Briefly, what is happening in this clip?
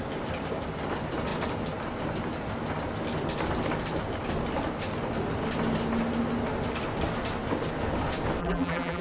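Cabin noise of a trolleybus running through the rain: a steady hum and rattle from the electric drive and bodywork, with tyres hissing on the wet road.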